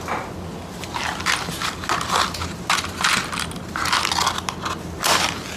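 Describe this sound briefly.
A box of wooden matches being handled and opened, with rustling and small clicks.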